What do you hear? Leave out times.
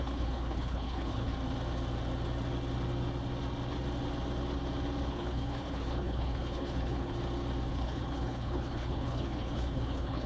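MTZ-80 tractor's four-cylinder diesel engine running steadily while pulling two trailers, heard from inside the cab.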